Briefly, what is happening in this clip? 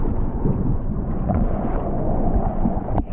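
Sea water sloshing and splashing around a surfboard's nose as it pushes through choppy water and broken whitewater, heard from a camera mounted on the board at water level: a loud, steady low rush with a few sharp splashes.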